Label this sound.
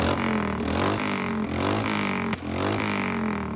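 motorcycle exhaust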